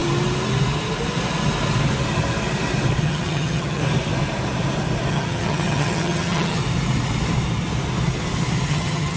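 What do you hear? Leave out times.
Airflow rushing over the canopy and fuselage of an engineless Duo Discus glider in flight, heard inside the cockpit as a loud, steady rush. A faint tone wavers up and down at times.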